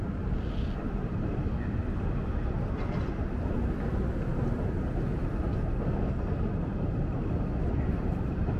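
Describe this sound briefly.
Steady, loud low rumble of downtown city noise from passing vehicles, holding even throughout, with a couple of faint brief clicks.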